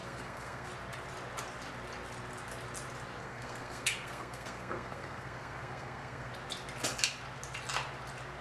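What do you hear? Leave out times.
Close-up eating sounds: crispy fried croaker fish crackling as it is pulled apart by hand and chewed, with scattered short crunches and mouth clicks. A steady electric fan hum sits under them.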